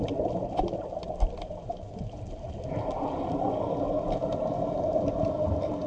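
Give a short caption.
Underwater recording of air bubbles rushing and gurgling from scuba gear and an air-filled lift bag, heard through an underwater camera housing. It runs on as a continuous rush.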